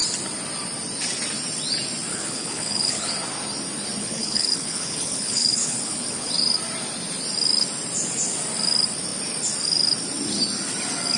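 Insects calling steadily at a high pitch, with a short high note repeating about once a second, and small birds giving quick falling chirps.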